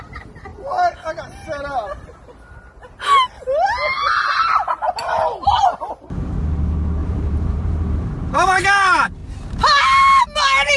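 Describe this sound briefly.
People laughing and shrieking as a woman is tipped backward off a playground seesaw.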